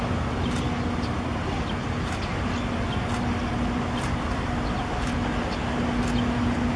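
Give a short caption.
Steady low hum and rumble of a large container ship under way close by, with scattered short high chirps over it.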